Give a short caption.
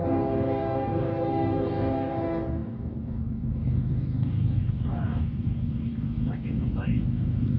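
Union Pacific diesel freight locomotives approaching, their engines running with a steady low rumble that grows slightly louder.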